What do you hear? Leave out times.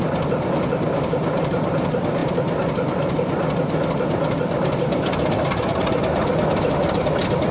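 ČKD T669 diesel-electric locomotive's six-cylinder diesel engine running steadily while the locomotive stands still, with an even low hum and drone throughout.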